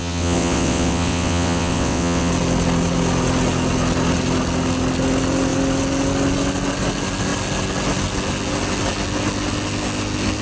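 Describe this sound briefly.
ATV (quad bike) engine idling.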